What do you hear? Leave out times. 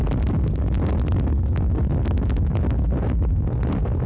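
Wind buffeting the microphone over the rumble of a moving vehicle, loud and crackling with distortion.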